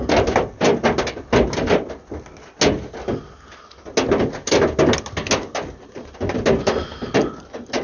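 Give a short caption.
Ice pellets and raindrops hitting a van's metal roof and windshield, heard from inside the van: irregular sharp taps and ticks coming in bunches with lighter spells between.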